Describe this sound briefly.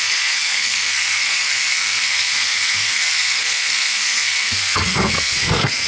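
Handheld MAP-gas torch burning with a steady hiss while it heats the brass and copper fittings of a pipe assembly.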